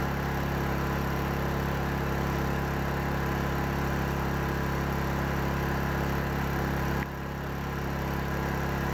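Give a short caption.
Chainsaw engine running steadily while ripping a hardwood log along its length.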